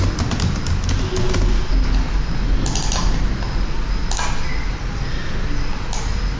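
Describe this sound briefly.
Typing on a computer keyboard: irregular key clicks in short runs.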